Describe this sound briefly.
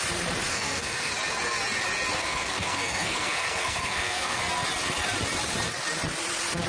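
Angle grinder with a thin cut-off disc cutting through a steel lawnmower blade.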